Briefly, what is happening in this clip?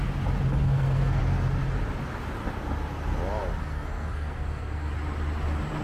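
Roadside traffic.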